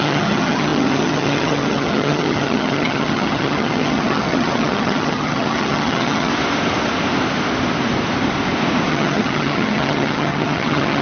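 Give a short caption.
Fire engine's diesel engine running steadily as the apparatus idles in the station bay and pulls out.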